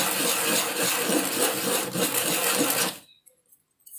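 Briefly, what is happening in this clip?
Hand sanding: a small piece of angsana (sono kembang) wood rubbed back and forth on a sheet of sandpaper to round off its sharp edges, a steady scraping hiss.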